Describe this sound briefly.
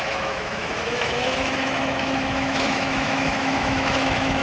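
Diesel engine of a Schwing Stetter SLM 4300 self-loading concrete mixer running steadily at working revs.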